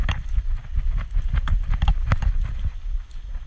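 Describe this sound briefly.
Irregular clicking and tapping of a small dog's paws and claws on a concrete sidewalk, heard close up from a camera strapped to its back, over a low rumble of the camera mount being jostled.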